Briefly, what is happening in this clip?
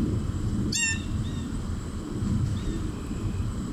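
Songbirds calling.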